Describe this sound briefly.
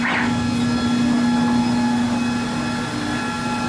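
Energized stepper motors and drivers of a DIY CNC machine humming steadily at rest, one tone with faint overtones.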